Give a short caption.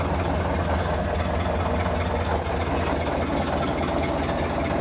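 1930 Ford Model A's four-cylinder flathead engine idling steadily.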